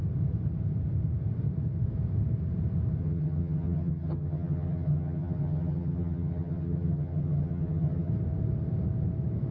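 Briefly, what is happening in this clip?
Steady low rumble of a vehicle under way.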